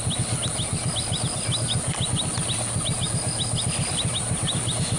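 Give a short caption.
Birds chirping in quick repeated series of short rising notes, over the low, evenly pulsing hum of a vehicle engine idling. A steady high whine runs underneath.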